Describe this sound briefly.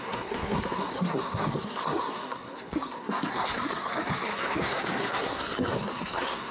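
River water running and lapping over shallow sand.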